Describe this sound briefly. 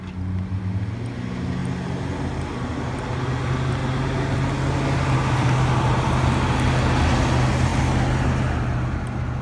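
A passing motor vehicle.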